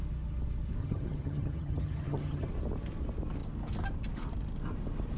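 A sailing yacht's inboard engine running slowly and steadily at low revs as the boat creeps into a lock. A few light clicks and knocks from the deck come about three to four seconds in.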